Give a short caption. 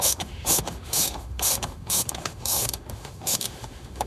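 Hand socket ratchet clicking in irregular quick runs of strokes as it backs out the 8 mm screws holding a blower motor resistor.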